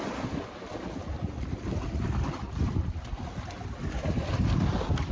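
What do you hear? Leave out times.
Wind buffeting the microphone over small waves splashing against a rock wall, a loud steady rush with a low rumble.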